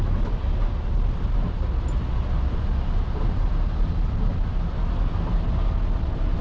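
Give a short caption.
Passenger coach running at highway speed on a wet road, heard from the driver's cab: a steady low rumble of engine and tyres with road hiss over it.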